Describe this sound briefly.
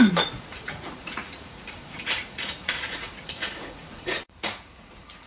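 Tableware clinks and taps at a meal.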